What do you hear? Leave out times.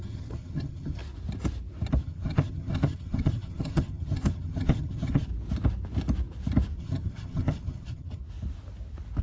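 An old car's engine running while the accelerator pedal is pumped repeatedly, the engine sound rising and falling unevenly.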